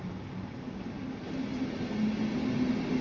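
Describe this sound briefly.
Passenger coaches of a departing train rolling past at close range, wheels running on the rails, with a hum that rises slightly in pitch.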